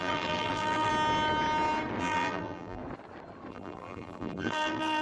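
Multi-tone horn of an Indian Railways electric locomotive approaching: one long blast of about two seconds followed at once by a short one, then another short blast near the end.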